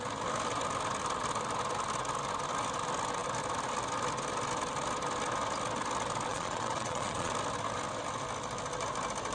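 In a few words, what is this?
milling machine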